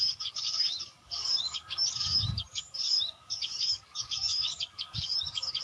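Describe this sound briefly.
Dense, continuous chatter of many small songbirds calling over one another, from a noisy-bird lure recording played to attract small birds to glue-stick traps.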